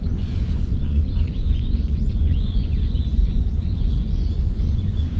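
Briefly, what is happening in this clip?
Outdoor background with a steady low rumble, and small birds chirping faintly off and on.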